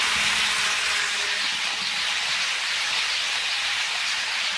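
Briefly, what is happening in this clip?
HO scale model freight train running on sectional track.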